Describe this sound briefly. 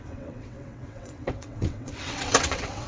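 Small clicks and rattles of wires and alligator-clip test leads being handled.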